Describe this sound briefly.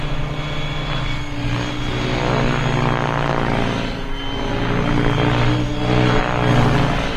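SAB Goblin Kraken electric RC helicopter flying aerobatics overhead: the whine of its motor and rotor rises and falls in pitch as it swoops around.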